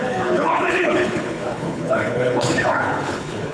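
Indistinct talk of spectators near the camera, with one sharp knock a little before two and a half seconds in.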